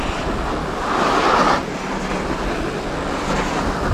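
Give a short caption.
Mountain bike rolling downhill on a car-packed snow road.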